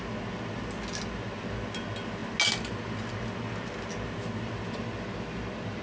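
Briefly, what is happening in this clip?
Asari clam shells clinking against metal as cooked clams are lifted out of the pan with chopsticks and dropped into a metal bowl.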